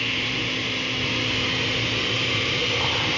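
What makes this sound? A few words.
blender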